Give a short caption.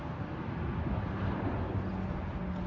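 Steady low engine rumble with a held humming tone.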